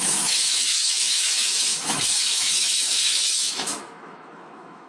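Water from a washbasin tap gushing out with a loud hiss for about four seconds, starting and stopping abruptly, with a few sharp clicks, the loudest about halfway through.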